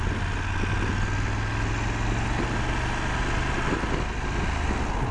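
BMW F850GS motorcycle's parallel-twin engine running steadily at low speed.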